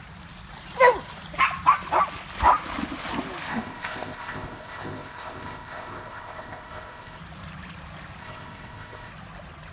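Dog barking four or five times in quick succession, each bark short and falling in pitch, followed by the steady wash of small waves lapping at the shore.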